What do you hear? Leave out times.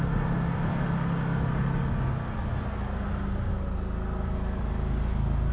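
A vehicle's engine running steadily while driving up a grassy hillside, heard from on board with rough rumbling noise.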